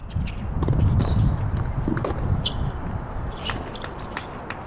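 Outdoor hard-court tennis sounds: a tennis ball bounced on the court by the server before a serve, among many light, irregular clicks and knocks, over a low background rumble. The sharpest knock comes about two seconds in.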